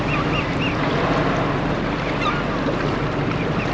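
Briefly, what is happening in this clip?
A small boat's engine running steadily under way, with the rush of water and wind, over clusters of short high chirps from birds.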